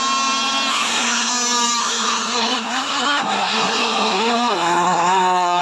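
Several radio-controlled racing powerboats running at high revs, their engine notes overlapping and rising and falling in pitch as they race and turn.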